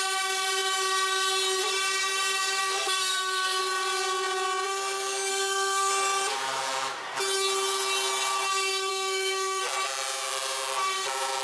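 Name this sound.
air horn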